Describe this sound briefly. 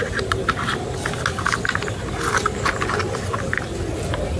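Hard plastic toy-truck parts clicking and knocking as they are handled and fitted together by hand.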